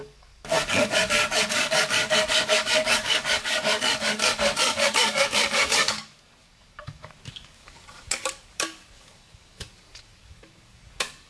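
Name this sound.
hand tool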